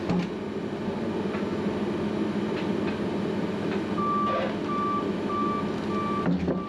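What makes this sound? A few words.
telehandler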